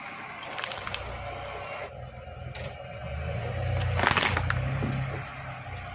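Car tyre rolling over a small plastic toy helicopter, with a brief crackle of breaking plastic about half a second in; then a tyre crushing plastic bottles full of liquid, with a loud crunch and burst about four seconds in. The low rumble of the car runs underneath.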